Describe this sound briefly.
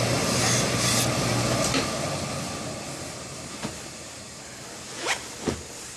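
Tailor's steam iron pressing a wool trouser panel flat.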